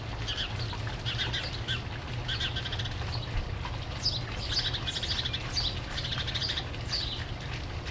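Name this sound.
bird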